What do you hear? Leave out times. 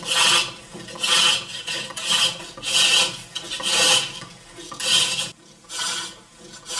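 A steel bowl gouge cuts into a wooden bowl spinning on a lathe.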